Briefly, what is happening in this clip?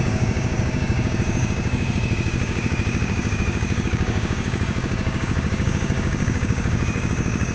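Agricultural spraying drone flying over a crop field.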